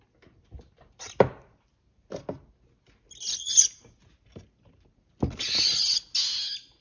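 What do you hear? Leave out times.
Clear plastic reptile tub being handled: scattered knocks, clicks and scrapes of plastic.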